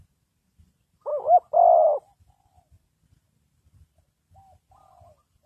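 Spotted dove cooing: one loud call about half a second in, a couple of quick rising-and-falling notes and then a longer held coo, with fainter short coos near the end.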